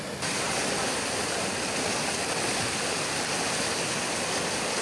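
Muddy floodwater rushing over a submerged low bridge and pouring off its edge, a steady rush of water that cuts in suddenly about half a second in.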